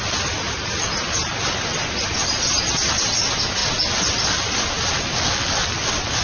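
Insects chirping in dry grassland: high-pitched chirps repeating several times a second over a faint outdoor hush.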